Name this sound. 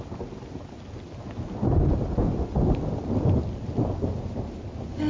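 thunderstorm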